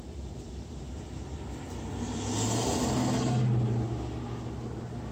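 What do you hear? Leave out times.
A car passing by on the road.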